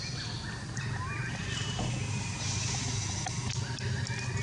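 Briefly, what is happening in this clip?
Outdoor ambience of birds calling and chirping over a steady low hum.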